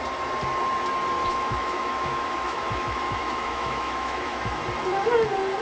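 Hand-held pet grooming blow dryer running steadily, an even rush of air with a steady high motor whine, while a standard poodle's coat is dried and brushed.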